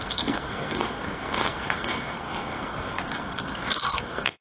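Potato chip bitten and chewed close to the mouth: a sharp crisp bite at the start, a few loud crunches just after, quieter chewing crunches, then another burst of crunching a little after four seconds.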